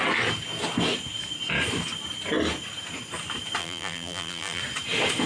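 A sow and her newborn piglets grunting and squealing in short calls, four or five times.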